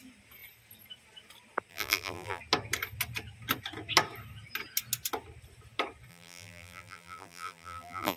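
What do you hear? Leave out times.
Ratchet wrench clicking in short irregular runs as a socket unscrews a valve cap on a pressure washer's brass plunger-pump head, with small metallic clinks.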